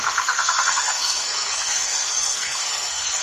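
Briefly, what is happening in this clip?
Wild birds and insects calling: a high insect chirp pulses steadily.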